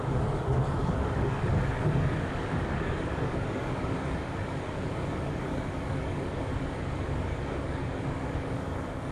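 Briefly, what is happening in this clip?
NGT8B low-floor tram running along the track, heard from inside the passenger cabin: a steady rumble of wheels and running gear under a low hum, with a few light clicks early on.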